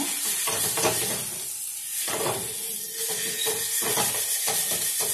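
Half an onion being rubbed over coarse white grains on a heated iron dosa tawa: repeated scraping strokes, a few a second, over a steady sizzle.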